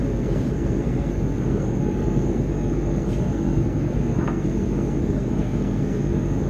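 Steady background hum and hiss of a small room, with no distinct events.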